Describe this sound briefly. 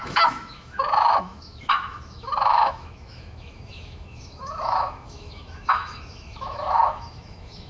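Turkey mouth call (diaphragm call) imitating a wild turkey, at times blown into a Corian-and-walnut amplifier tube.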